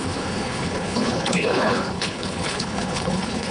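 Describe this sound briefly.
Automated maki sushi rice-sheet machine working, with a steady mechanical running noise and scattered clicks.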